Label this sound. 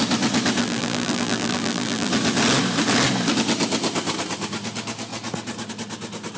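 car engine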